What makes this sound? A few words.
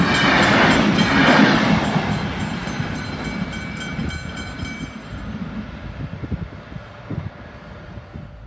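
train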